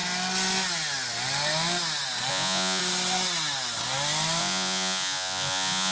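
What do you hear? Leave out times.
Two-stroke chainsaw carving into a wooden log, its engine running at high revs for stretches and repeatedly dropping back toward idle before revving up again.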